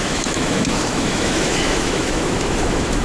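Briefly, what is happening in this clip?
Steady wind noise on the microphone over surf, with scattered light clicks from a rope pulley and carabiner being handled on the rope.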